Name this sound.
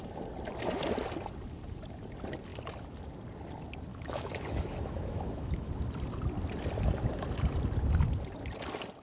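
water waves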